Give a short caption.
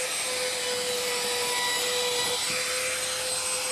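Compact laminate trim router fitted with a 1/8-inch round-over bit, running steadily at full speed with a high, even whine, easing the freshly cut ends of the deck boards.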